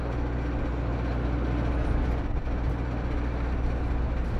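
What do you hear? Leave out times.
A moored sightseeing cruise boat's engine idling, a steady low hum with a constant drone and no change in pitch.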